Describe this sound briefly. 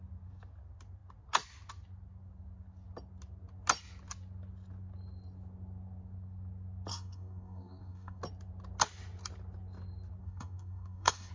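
Manual staple gun firing staples through plastic sheeting into a wooden cold frame.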